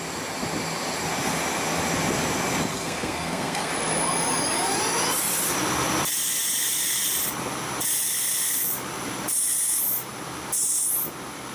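CNC lathe cutting a spinning workpiece: the spindle and cut run as a steady machine noise, then from about halfway a series of short, high, hissy bursts, roughly one every second or so, as the turning tool takes its passes.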